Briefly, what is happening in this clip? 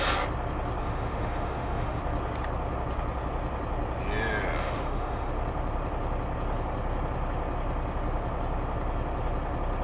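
Semi truck's diesel engine idling steadily, heard from inside the cab.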